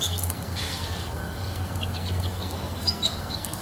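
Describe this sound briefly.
Small songbirds chirping: scattered short, high chirps and calls, irregularly spaced, over a low steady hum.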